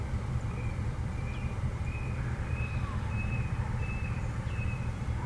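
Diesel engine of GAIA locomotive No. 5281 running with a steady low rumble, while a bird gives a row of about seven short, high chirps from about half a second in.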